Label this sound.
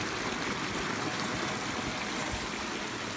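stream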